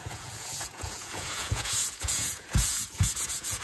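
Kitchen paper towel rubbing over freshly inked silver-finish paper, wiping ink off so the metallic silver shows through again, with a couple of soft bumps about three seconds in.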